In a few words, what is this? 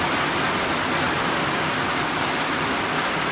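rain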